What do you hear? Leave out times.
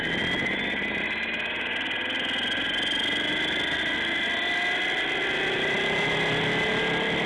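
Align T-Rex 500 electric RC helicopter's brushless motor and rotor spooling up.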